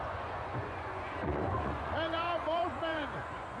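Wrestling ring with a steady arena crowd noise, a single thump about one and a half seconds in, then a man's voice talking.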